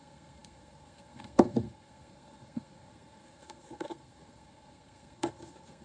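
Small hard plastic clicks and taps from handling and fitting the parts of a 1/144 plastic Gundam model kit, quiet and sparse: a pair of louder clacks about one and a half seconds in, a few lighter taps around the middle, and a sharp click near the end.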